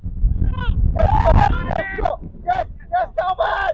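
Men's voices shouting, a longer call about a second in and then several short calls, over wind rumbling on the microphone.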